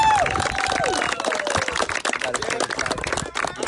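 A small group of people clapping, with a loud high 'woo' cheer at the very start; the clapping carries on more quietly after the first half second.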